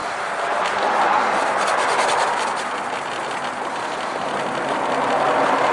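Cleaning wipe rubbed back and forth over a ribbed plastic turn-signal lens: a scratchy rubbing that swells about half a second in and again near the end. This is the cleaning and oxidation-removal step of restoring the lens.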